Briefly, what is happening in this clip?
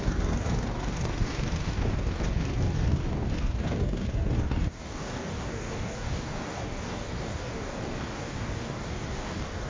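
A motor engine running with wind rumble while driving alongside a tractor-drawn trailer.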